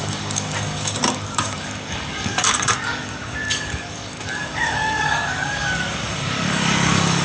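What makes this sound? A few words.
rooster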